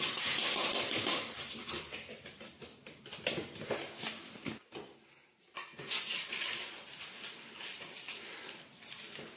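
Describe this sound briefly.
Dry cat food clicking and rattling in a stainless-steel bowl on a tile floor.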